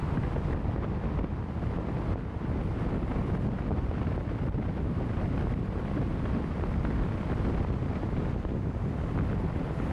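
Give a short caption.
Wind buffeting a GoPro's microphone on a moving bicycle: a steady, loud, low rumble.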